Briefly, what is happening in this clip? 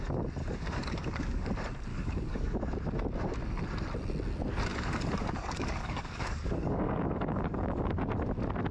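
Wind buffeting the microphone while a downhill mountain bike descends a dirt trail at race speed, tyres scrabbling over loose dirt and the bike rattling over bumps with many small knocks.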